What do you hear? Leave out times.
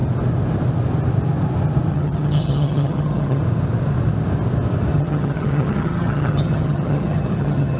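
Steady road traffic noise of a busy city street, a continuous low engine hum of passing vehicles, with a few short faint high beeps here and there.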